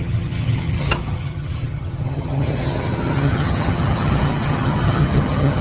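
Walk-in freezer's rooftop refrigeration condensing unit running steadily after a pressure switch replacement: a low hum from the compressor and condenser fan, with one sharp click about half a second in.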